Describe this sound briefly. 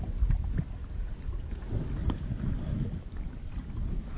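Steady low wind rumble on the microphone, with a few faint ticks scattered through it.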